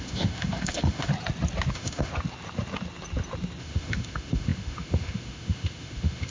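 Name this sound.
horse hooves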